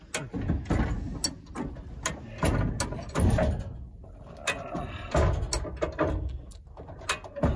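Hi-Lift farm jack being pumped, its ratchet clacking with each stroke, roughly one to two clacks a second, over low scraping and knocking as it raises the off-road vehicle.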